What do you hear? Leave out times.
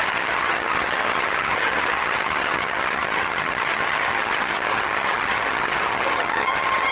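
Large theatre audience applauding steadily.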